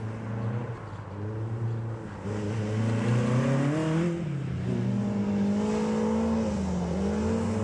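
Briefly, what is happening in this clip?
Classic rally cars at full throttle on a snowy stage, taken one after another. Their engines rev up and down through gear changes and slides, the pitch rising and falling again and again.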